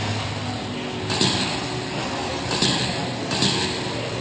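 1/10-scale two-wheel-drive electric RC buggies with 17.5-turn brushless motors racing on an indoor dirt track: a steady hum under three short hissing bursts as the cars go by, about one and a half seconds in, near three seconds and again just after.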